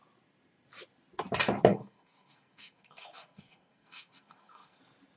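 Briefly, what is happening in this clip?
Light clicks and rustling handling noise close to the microphone, from someone busy at a desk.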